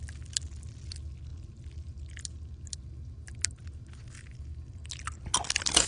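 Wet chewing and mouth sounds of someone eating a spoonful of soup, with scattered small clicks, then a louder, dense burst of chewing near the end, over a low steady hum.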